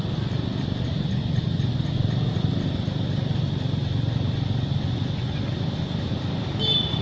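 A steady low rumble, like distant engine traffic, with a short high squeak about seven seconds in.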